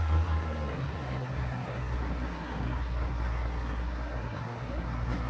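Interior of a Class 142 Pacer diesel multiple unit: the underfloor diesel engine runs with a steady low rumble, with a faint high whine over it.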